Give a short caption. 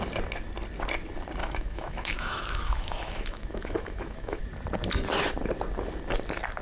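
Close-miked chewing and wet mouth smacks of a man eating puri dipped in mutton curry, a steady run of small clicks.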